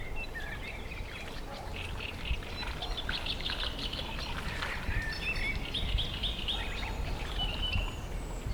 Tuczno near Poznan, Steszewskie Lake
standing at the shore, very close to water, picking up lake and forest ambience